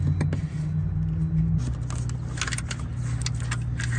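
A steady low engine hum runs under a scatter of sharp clicks and crackles as the electrical tape is pulled up from the wiring bundle and the wires are handled.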